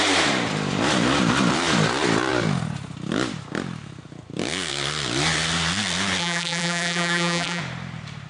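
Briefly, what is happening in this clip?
Dirt bike engine revving up and down as the bike rides the trail toward and past.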